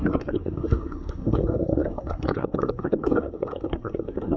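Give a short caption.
Water bubbling and crackling around an underwater camera as a freediver rises toward the surface.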